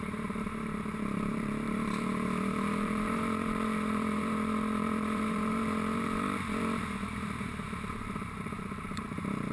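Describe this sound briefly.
2006 Honda CRF250R's single-cylinder four-stroke engine running under way at a fairly steady pitch.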